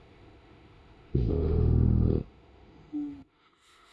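A dog's low, drawn-out growl lasting about a second, followed a moment later by a short, higher whine.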